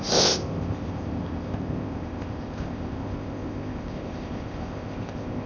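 A single brief rubbing swish about half a second in, over faint steady background noise.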